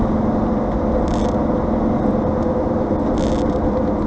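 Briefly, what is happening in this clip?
Steady engine and tyre drone of a car at cruising speed, heard from inside the cabin, with a constant low hum and short rattling clicks now and then.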